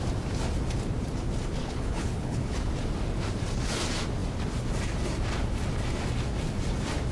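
Fabric stuff sack of an ultralight camp chair rustling as it is handled and packed, with a louder swish about three and a half seconds in.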